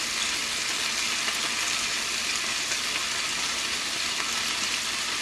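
Chicken frying in a pan, a steady sizzle with no breaks.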